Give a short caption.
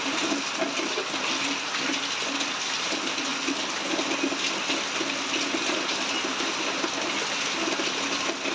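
Steady rush of heavy rain, with water pouring off the roof edge and splashing onto the concrete.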